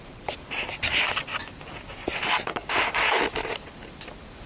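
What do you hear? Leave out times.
A flat floor mop's head scraping and rubbing in irregular bursts as a puppy nips and tugs at it.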